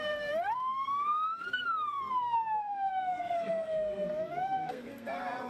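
A vehicle siren wailing, one pitched tone sliding slowly down, climbing again about half a second in, then sliding slowly down once more. Near the end it gives way to voices.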